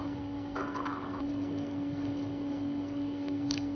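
Scissors cutting through a paper pattern: a series of separate snips and paper crunches, over a steady low hum.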